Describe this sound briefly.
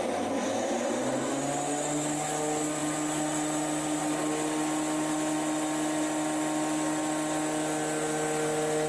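WOLF AD 510S jointer-planer's motor and cutterhead starting up.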